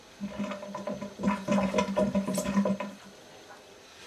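Hoover washing machine with water rushing through it for about three seconds, loudest in the second half, then dying away.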